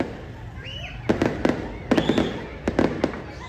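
Aerial fireworks exploding: several quick volleys of sharp bangs and crackles, with a short lull about half a second in.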